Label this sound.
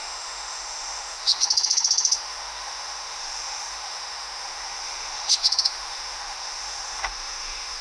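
meadowlark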